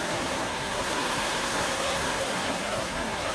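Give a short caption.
Ocean surf washing up and back over a sandy beach at the water's edge.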